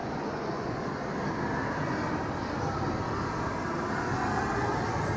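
Steady vehicle running noise, a dense rumble and hiss that grows slowly louder.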